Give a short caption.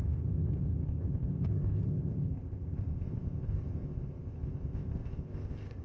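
Steady low rumble of a car driving, heard from inside the cabin: engine and tyres on a rough, patched road surface, with scattered small knocks and clicks.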